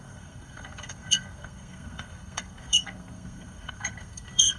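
Gear train of a 1929 Buddy L Model 280 A toy cement mixer turning on new 3D-printed plastic gears, ticking steadily as the teeth mesh, with a short squeak about every second and a half, three times.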